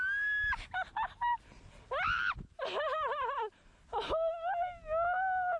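A person whooping and yelling with delight while snowboarding through deep powder snow: about five high-pitched yells, some long and held, one with a quickly warbling pitch, with a low rush of wind and snow noise between them.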